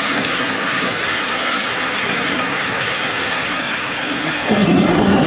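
Wind rushing over the microphone, a steady hiss that surges into loud gusts near the end.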